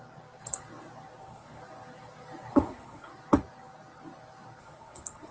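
Computer mouse clicking a few times, with two louder knocks about halfway through, over a faint steady hum.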